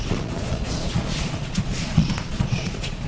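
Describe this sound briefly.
Bare feet shuffling and stepping on gym mats, with light slaps of boxing gloves, during a partner slipping drill. Low voices sound now and then.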